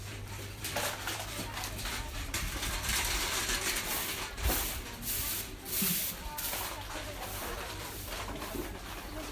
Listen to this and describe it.
Soundscapes > Urban
Market Ambience, Chinatown, Bangkok, Thailand (Feb 22, 2019)
Recording from a market in Chinatown, Bangkok, Thailand, on February 22, 2019. Features vendor calls, bargaining voices and the busy energy of the marketplace.
ambience, crowd, Chinatown, busy, urban, vendors, Thailand